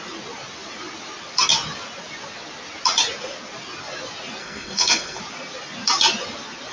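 Computer mouse double-clicking four times, each a quick pair of sharp clicks, spaced unevenly over a few seconds.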